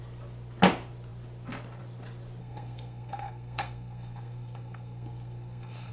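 A few sharp clicks, the loudest about half a second in and two fainter ones later, over a steady low electrical hum.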